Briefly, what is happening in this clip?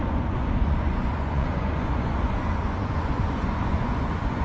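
Jet airliner engine noise from a big plane passing low overhead, a steady deep rumble that slowly fades as it moves away.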